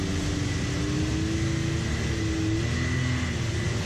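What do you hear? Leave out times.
Can-Am X3 turbo side-by-side's turbocharged three-cylinder engine running under load through deep mud, heard from the cab. Its pitch rises and falls as the throttle comes on and off over a continuous wash of mud and water noise, with a steady high whine alongside.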